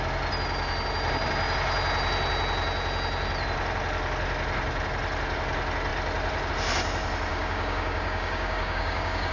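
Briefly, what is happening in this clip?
Oshkosh MK48 heavy military truck's diesel engine running steadily while a pickup is pulled up onto its tilted deck.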